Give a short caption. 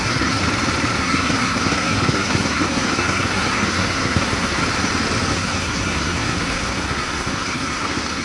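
Suzuki DR650's single-cylinder four-stroke engine running at low speed, heard through a helmet-mounted camera, steady with a few brief swells.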